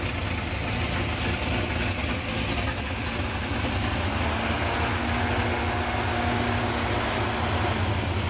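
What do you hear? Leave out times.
ERL 427-cubic-inch stroker LS3 V8 with an aftermarket cam, in a C6 Corvette, idling steadily.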